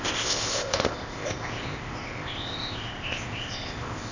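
Small birds chirping with short high notes, a few of them falling in pitch, over a steady outdoor hum. Near the start there is a short burst of hiss and a sharp click about a second in.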